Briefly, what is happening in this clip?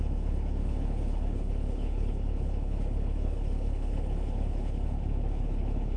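Sherp amphibious vehicle's diesel engine running steadily, with low drivetrain rumble, heard from inside the cab.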